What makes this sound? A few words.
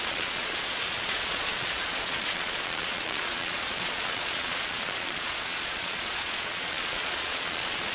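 rain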